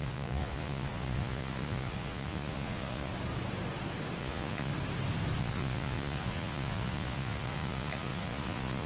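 Steady broadband hiss-like background noise, with two brief sharp clicks about four and a half and eight seconds in.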